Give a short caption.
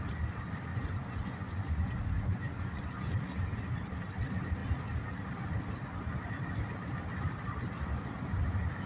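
Steady road and engine noise heard from inside a moving car's cabin, a low rumble with tyre hiss above it.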